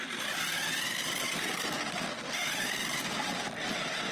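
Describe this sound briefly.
Electric motor and gears of a cheap toy RC car whining, heard from a phone riding on the car.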